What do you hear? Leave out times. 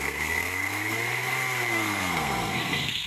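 Small 33cc two-stroke brush cutter engine, pull-started with a few ragged firings before it catches.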